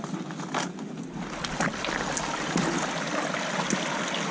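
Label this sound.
stream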